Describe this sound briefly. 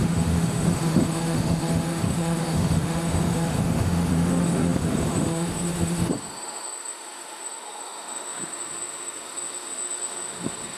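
DJI F450 quadcopter's motors and propellers whirring in flight, their pitch wavering up and down as it struggles to hold position in strong wind. Wind gusts buffet the microphone in long, loud stretches.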